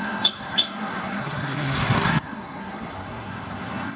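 Street traffic noise with a vehicle engine running. Two short sharp clicks come about half a second and just under a second in, and the noise then builds and cuts off suddenly about halfway through.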